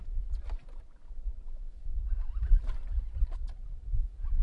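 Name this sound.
wind noise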